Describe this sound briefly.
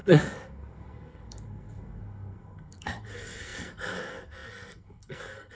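A man sighing and breathing out hard through his mouth, his tongue burning from very spicy miso ramen.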